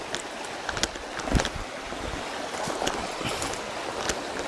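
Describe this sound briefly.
Shallow stream water rushing steadily over flat rock slabs.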